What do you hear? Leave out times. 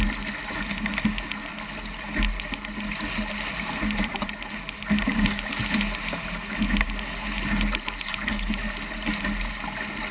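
Water rushing and splashing along the hull of a small Sabot sailing dinghy moving briskly through choppy water, with irregular thumps as the hull slaps into the waves.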